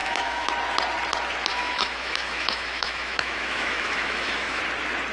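One person's hand claps close to the microphone, a steady beat of about three claps a second that stops about three and a half seconds in. Behind it, audience applause fills a large hall and carries on to the end.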